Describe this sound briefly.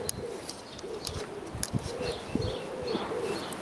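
A dove cooing: a run of soft, low, repeated coo notes, with faint short bird chirps above.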